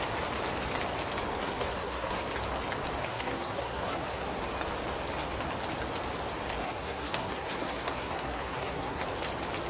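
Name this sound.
rain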